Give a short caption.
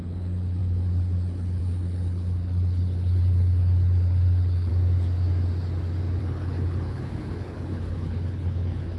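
Steady low rumble of a running vehicle.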